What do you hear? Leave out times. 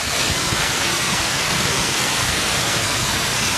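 Steady rush of a tall waterfall's falling water, heard close from the trail behind the falls.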